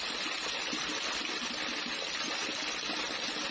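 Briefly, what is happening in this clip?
Heavy rain falling and splashing onto water: a steady, even rushing hiss that does not let up.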